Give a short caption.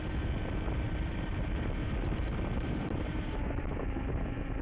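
Small FPV airplane's electric motor and propeller running in flight: a steady buzzing hum with overtones, with wind rush over the microphone.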